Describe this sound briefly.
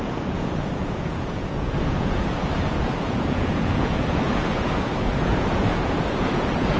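Ocean surf breaking into a rocky canyon: a continuous wash of waves that swells and eases.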